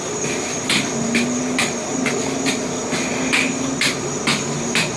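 Soft, sharp slaps of juggling balls landing in the hands, unevenly about every half second, over a steady high cricket trill.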